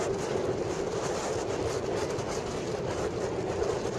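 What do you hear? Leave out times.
A motorcycle riding at highway speed: steady wind and road noise, with wind buffeting the microphone.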